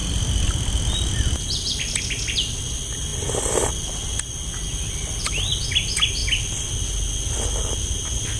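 Steady insect drone of several high even tones, with birds chirping in short runs about one and a half and five and a half seconds in, over a low rumble. Two brief soft sips of porridge from a spoon come about three and a half and seven and a half seconds in.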